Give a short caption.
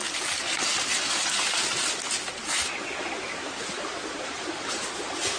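Dry leaf litter and twigs crackling and rustling under feet and hands, with irregular snaps and knocks.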